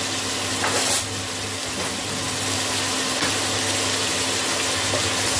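Baby octopus and onions sizzling as they fry in a stainless steel pot, a steady hiss over a low hum. A brief knock comes about half a second in.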